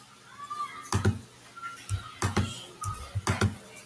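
Computer mouse and keyboard clicking: a few sharp clicks, mostly in quick pairs about a second apart.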